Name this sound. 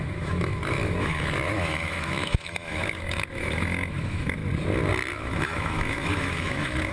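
motorcycle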